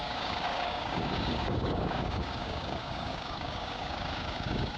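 A Eurocopter EC135-type helicopter flying away: steady rotor thudding with a turbine whine, briefly louder about two seconds in and then easing slightly as it draws off.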